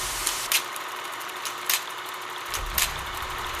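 Film projector running: a steady mechanical whir with scattered sharp clicks, while scratched blank film runs through it. The deep low rumble drops away for about two seconds early on, then returns and builds near the end.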